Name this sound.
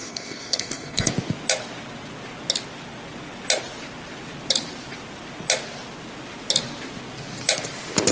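solenoid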